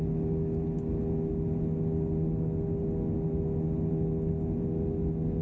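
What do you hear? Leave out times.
Airbus A320's jet engines droning steadily, heard inside the cabin in the climb after takeoff: a steady hum of several tones over a low rumble.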